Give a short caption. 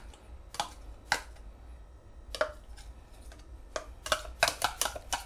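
A metal spoon scraping and tapping inside a measuring cup to get out the last of the thick tomato ketchup.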